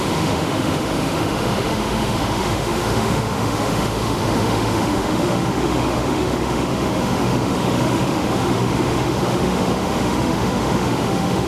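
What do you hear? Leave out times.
Cessna 172 Skyhawk's piston engine and propeller droning steadily, heard from inside the cabin, with a broad rushing hiss of airflow over the airframe.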